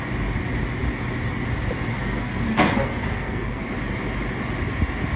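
Sunnen MBB-1660-K honing machine running at about 800 RPM, a steady hum with a faint high whine from its 1/2 hp spindle motor and belt drive. A single sharp knock about two and a half seconds in.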